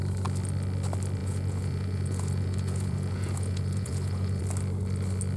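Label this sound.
hum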